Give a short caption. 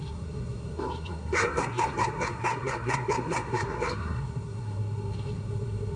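A dog barking persistently: two long runs of rapid, pitched barks.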